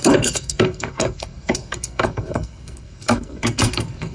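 Metal double-pointed knitting needles clicking and tapping against each other as the work is handled, in an irregular run of light clicks.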